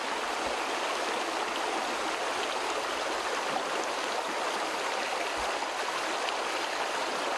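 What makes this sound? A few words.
stream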